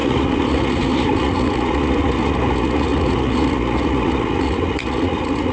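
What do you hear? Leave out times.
Steady rushing wind and road noise from riding a bicycle.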